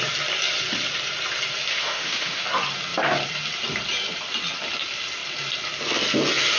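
Sliced onions sizzling as they fry in hot mustard oil with whole spices (tadka) in a steel pot: a steady hiss, with one sharp knock about three seconds in and a few faint clicks.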